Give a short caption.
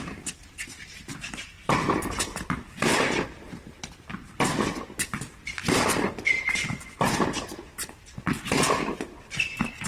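Tennis rally.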